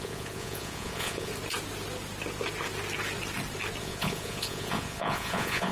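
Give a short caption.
Roast chicken being torn apart by hand: soft, moist crackles and small clicks of skin and meat pulling away.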